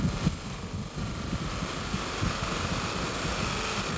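Electric buffing-wheel motor running with a gyroscope rotor held against the spinning wheel, friction-driving the gyroscope up to high speed. A steady whir, with a brief louder moment about half a second in.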